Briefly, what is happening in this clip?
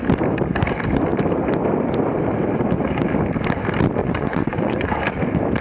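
Dog sled running fast on a packed snow trail: steady scraping of the runners over the snow, with frequent sharp knocks and rattles from the sled and wind on the microphone.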